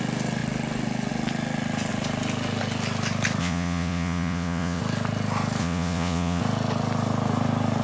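Push lawnmower's small engine running at a steady speed.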